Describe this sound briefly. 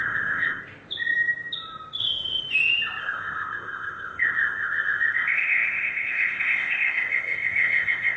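Domestic canary singing: long rolling trills held near one pitch, broken by quick steep rising and falling sweeps.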